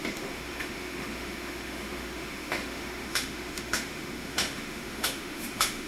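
Small sharp clicks and taps of a screwdriver working at a laptop's plastic LCD bezel and screws: a few faint ones at first, then sharper clicks about every half second from about two and a half seconds in. A steady faint hum runs underneath.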